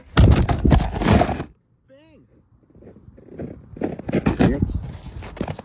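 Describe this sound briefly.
Two axe blows into a log.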